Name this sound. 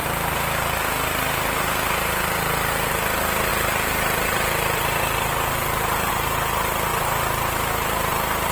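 engine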